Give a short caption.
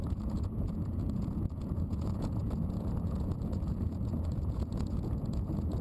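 Mountain bike rolling along a gravel road: a steady low rumble of tyres on the loose surface, with scattered light rattles and ticks from the bike.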